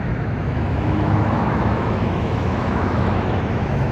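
Road traffic going by: a steady rumble of car engines and tyre noise that swells as vehicles pass.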